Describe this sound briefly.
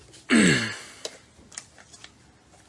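Trading cards being handled and stacked on a table, giving scattered light taps and clicks.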